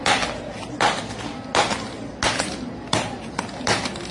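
Claw hammer smashing mobile phones on a concrete floor: six sharp blows at an even pace, about one every three-quarters of a second.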